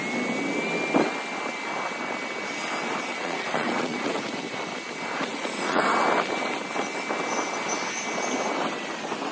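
Street traffic noise heard while cycling along a city bike lane: a steady rushing noise, with a thin steady whine through most of it that fades out about nine seconds in, and a single sharp click about a second in.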